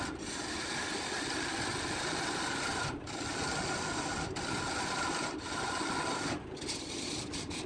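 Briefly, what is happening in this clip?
A turning tool cutting a spinning wooden blank on a BURT wood lathe: a continuous scraping, rubbing cut as shavings tear off. The tone of the cut shifts a few times as the tool moves across the piece, and there are a few brief breaks.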